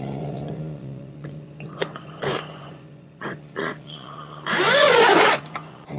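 Morning bird calls: a few short chirps, then a loud harsh call about four and a half seconds in and another starting near the end, over a faint steady low hum.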